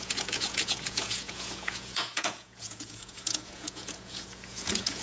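Ratcheting wrench clicking as it turns the 10 mm nut on a car battery's negative terminal: a rapid run of small clicks for about two seconds, then one louder metallic click, with scattered quieter clicks after.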